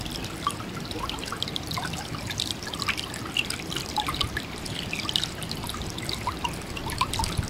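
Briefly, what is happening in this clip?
Shallow stream trickling faintly and steadily, a continuous patter of tiny splashes and drips.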